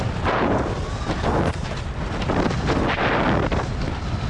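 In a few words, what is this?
skis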